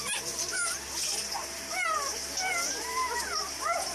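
Newborn Belgian Malinois puppies squeaking and whimpering: a run of short, high squeaks that rise and fall in pitch, about two or three a second.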